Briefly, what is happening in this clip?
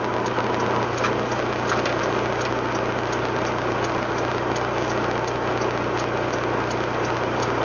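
Car waiting at a traffic light: a steady low engine hum with a regular light ticking.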